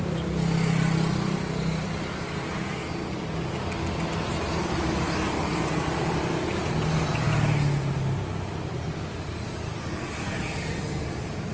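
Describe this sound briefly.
Motor vehicles passing on the road.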